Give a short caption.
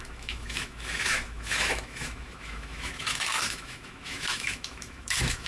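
Fresh sweetcorn being husked by hand: the green husks tear and rustle in irregular bursts as they are stripped from the cobs, with an occasional sharp knock.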